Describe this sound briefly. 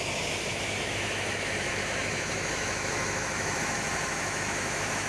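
Motorised outrigger boat under way: its engine drones steadily under a constant rush of wind and water.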